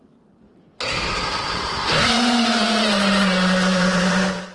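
FPV quadcopter taking off from the ground: its motors and propellers spin up with a sudden loud rush of prop wash and wind, then settle into a steady buzzing hum that dips slightly in pitch. The sound cuts off suddenly near the end.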